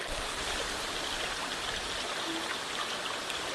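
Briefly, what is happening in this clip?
Steady trickling of running water.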